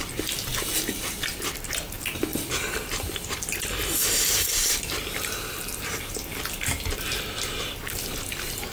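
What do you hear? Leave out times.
Close-up sounds of people eating: chewing, with scattered short clicks of a fork against a plate.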